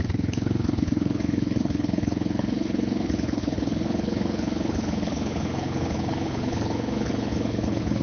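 Bashan ATV engine idling steadily, with its radiator cooling fan running.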